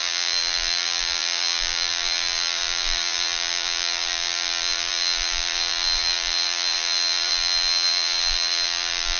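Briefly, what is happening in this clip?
Handheld drill running steadily with a constant whine as it stirs epoxy resin in a plastic cup.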